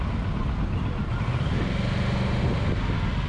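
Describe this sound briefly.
Motorcycle engine running while riding in traffic, with wind rumbling on the microphone.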